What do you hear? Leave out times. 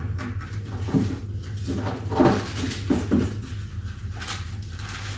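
Kitchen handling sounds.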